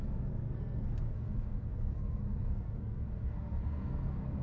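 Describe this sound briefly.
Scania R440 truck's six-cylinder diesel engine running steadily on the move, a continuous low rumble.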